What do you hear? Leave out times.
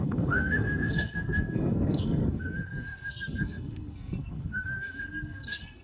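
Small birds chirping repeatedly.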